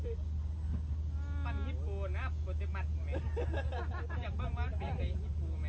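People talking in Thai over a steady low hum.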